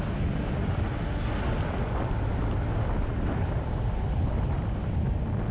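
Wind buffeting the microphone of a camera on the roof of a moving vehicle: a steady, loud low rumble, with road and traffic noise underneath.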